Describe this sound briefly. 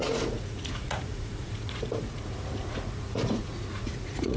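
Heat gun blowing while shrinking heat-shrink tubing over soldered wire joints.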